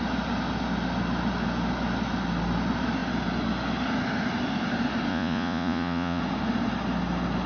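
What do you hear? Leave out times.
JCB backhoe loader's diesel engine running steadily under working load, a constant hum whose pitch steps slightly up and down a few times.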